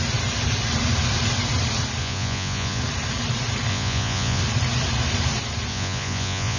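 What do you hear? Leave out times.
Steady, even hiss with a low hum underneath from stovetop cooking of the pork filling, unchanged throughout.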